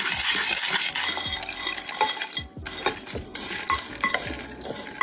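A wooden spatula stirs popcorn kernels in hot oil in a pot, scraping and sizzling. Then come a string of separate ringing knocks and clinks as the spatula scrapes popped popcorn out of the pot into a glass bowl.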